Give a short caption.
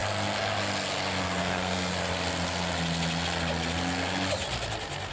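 John Deere 1640 tractor engine running hard at full throttle while pulling a weight-transfer sled. The engine note holds steady.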